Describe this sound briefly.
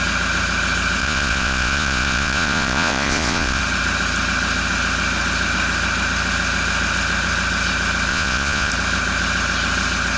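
Steady mechanical hum, unchanging throughout.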